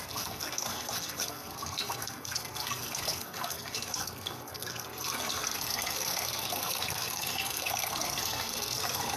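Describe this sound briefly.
Kitchen tap running into a stainless steel sink while items are rinsed by hand under the stream.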